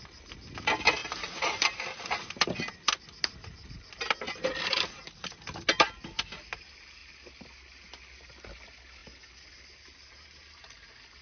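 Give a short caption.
Wood fire crackling in a brick oven.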